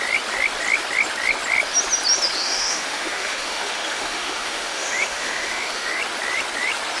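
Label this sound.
frog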